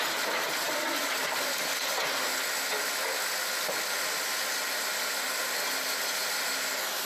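Backhoe loader's diesel engine running steadily as the rear arm works, with a few brief knocks near the start and about two seconds in.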